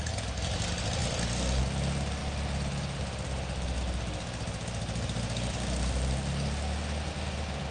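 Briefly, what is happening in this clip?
Air-cooled VW flat-four engine with twin carburettors running near idle through a stainless-steel Abarth exhaust with quad tailpipes. Its low exhaust note swells and eases a few times.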